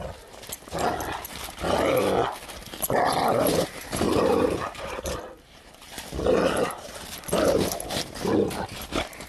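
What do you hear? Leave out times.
Two dogs play-fighting and barking at each other.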